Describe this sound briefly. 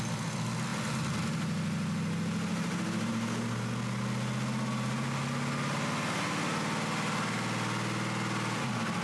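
Warmed-up twin-turbo 6.2-litre V8 of a Ford F-150 Harley-Davidson idling steadily, heard inside the cab.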